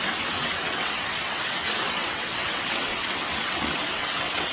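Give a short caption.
Heavy hailstorm with rain: a loud, steady hiss of hail and rain pelting down.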